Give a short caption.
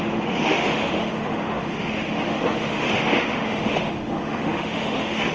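Sea surf washing on the shore.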